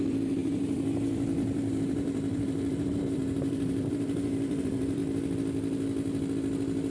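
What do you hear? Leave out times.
Quad bike (ATV) engine running steadily at idle close by, one even hum that holds the same pitch throughout.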